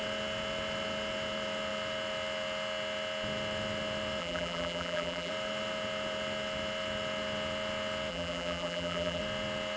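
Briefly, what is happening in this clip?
RC model plane's motor and propeller running at steady throttle, heard from a camera mounted on the plane: a constant whine whose pitch doesn't change, with wind rushing over the microphone underneath.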